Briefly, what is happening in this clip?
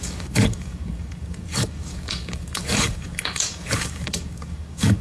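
Slime being kneaded and pressed by hand.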